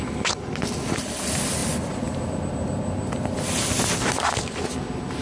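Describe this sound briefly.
Small electric drive of a 3D-printed RC snowcat, with its belt transmission and plastic tracks, whirring under a heavy load. It runs in two spells.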